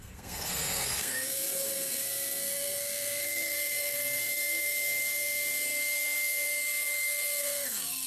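Handheld electric drill driving a screw to fasten a new desk caster's mounting plate. The motor spins up about half a second in, runs at a steady whine for about six seconds, then is released and winds down with a falling pitch near the end.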